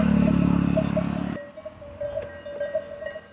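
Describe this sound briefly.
A cow's neck bell clanking repeatedly and unevenly.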